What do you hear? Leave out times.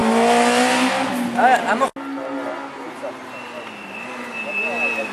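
Rally cars passing one at a time on a gravel stage, among them a Peugeot 205 and a Peugeot 106: their engines rev up and drop back again and again as they take the corner and accelerate away.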